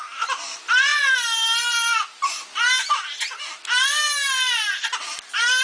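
A young infant crying hard in repeated long wails, each about a second, broken by short gasps for breath.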